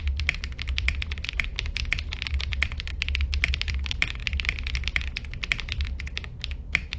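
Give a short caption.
Rapid, continuous typing on a Zoom TKL custom mechanical keyboard: a gasket-mounted build with Modern Grey switches on a polycarbonate plate, PCB foam, lubed Staebies stabilizers and GMK keycaps.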